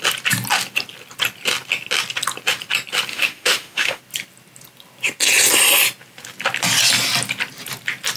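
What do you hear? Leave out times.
Close-miked eating of spicy instant ramen and kimchi: three long, loud noisy slurps.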